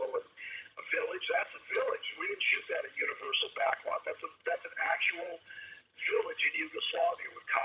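Speech only: a person talking continuously, with a short pause about five and a half seconds in.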